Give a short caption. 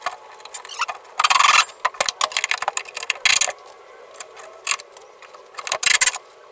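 Wood and hardware being handled on a cabinet build.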